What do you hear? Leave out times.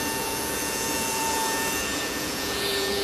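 Table saw running and cutting wood.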